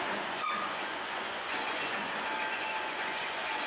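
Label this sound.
freight train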